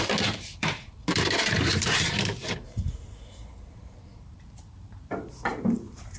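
Rustling and scraping handling noise in a few short bursts, with a sharp knock about half a second in and the longest burst, about a second and a half, in the middle.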